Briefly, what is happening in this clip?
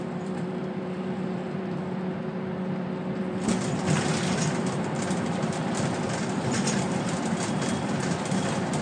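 Bus interior while driving.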